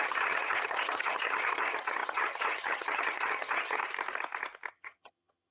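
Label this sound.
applause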